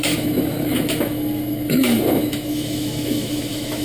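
Metal spatula clicking and scraping on a hibachi griddle as noodles and vegetables are tossed, with a louder knock about two seconds in, over a steady low hum.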